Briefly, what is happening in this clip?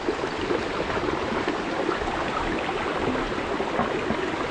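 Steady rush of flowing water in a forest stream, slowly growing fainter.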